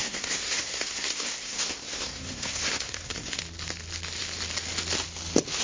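Plastic bubble wrap crinkling and rustling as it is pulled and cut away from a toy sword, with scissors snipping through it partway.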